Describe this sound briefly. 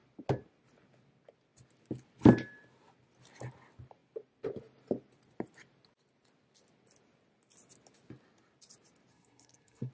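Hardcover notebooks handled on a desk, setting off a scatter of taps and knocks.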